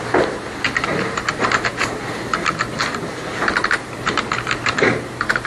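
Typing on a computer keyboard: quick, irregular runs of key clicks, some in short bursts.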